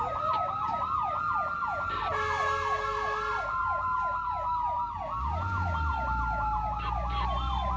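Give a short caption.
Fire-and-rescue vehicle sirens sounding while responding.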